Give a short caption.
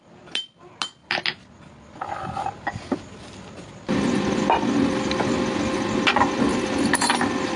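Steel hook brackets and hand tools knocked and set down on a wooden block.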